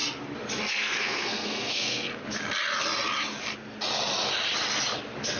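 Can-fed spray foam gun hissing as insulating foam is squirted into a gap, in several long spurts with brief breaks between them.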